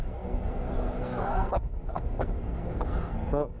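Yamaha Tracer 9 GT's three-cylinder engine running steadily under way, heard from a helmet camera along with road and wind noise.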